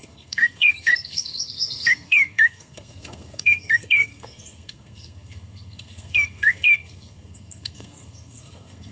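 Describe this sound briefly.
Prenjak coki tailorbird singing.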